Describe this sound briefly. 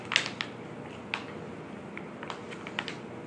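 Plastic turkey jerky pouch crinkling in the hands.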